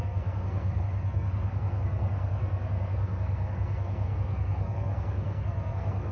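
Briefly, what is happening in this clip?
Wind buffeting the phone's microphone: a steady low rumble with a faint hiss above it.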